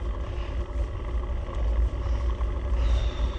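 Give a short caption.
A vehicle engine runs steadily under load on a steep climb, with a constant low rumble of wind and road noise.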